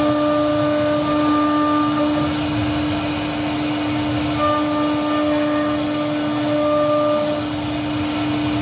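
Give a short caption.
CNC router spindle running steadily, its bit carving a floral relief into a wooden door panel: a constant hum under a noise haze.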